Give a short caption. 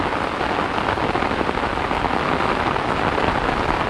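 Steady rain falling on an umbrella overhead and on the wet grass and ponds around it, an even, unbroken hiss.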